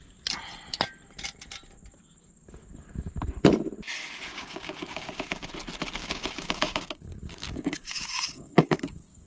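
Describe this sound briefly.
Camp cooking gear handled by hand: a run of clicks and knocks from a gas stove, canister and aluminium mess tin, with two spells of pouring into the tin.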